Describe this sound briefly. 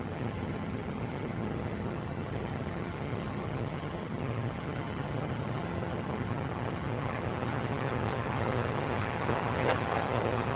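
Boat engines running with a low, steady drone, over wind on the microphone and surf.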